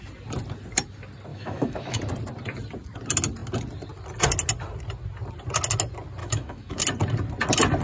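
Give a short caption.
Ratchet chain load binder being cranked by hand, its pawl clicking in short irregular runs, with the odd clank of the chain.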